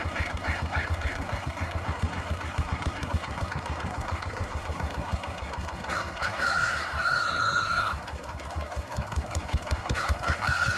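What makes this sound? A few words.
tractor engine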